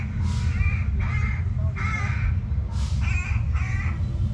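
A run of harsh, cawing bird calls, repeated every half second to a second, over a steady low rumble.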